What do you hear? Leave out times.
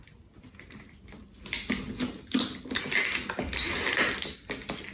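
Plastic bottles and cardboard clicking and crackling under hands as a cardboard face is pressed onto a plastic-bottle model's head.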